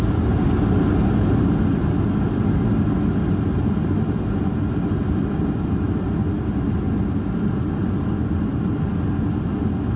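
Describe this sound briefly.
Boeing 737-800 jet engines and airflow heard from inside the cabin.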